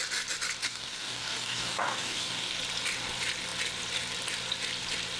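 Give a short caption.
Chopped onions and garlic frying in hot oil and beef drippings in an aluminium pot, a steady sizzling hiss.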